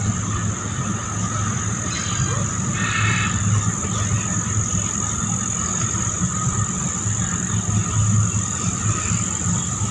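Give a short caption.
A steady, high-pitched chorus of calling animals, with a fainter low hum beneath and a couple of faint clicks.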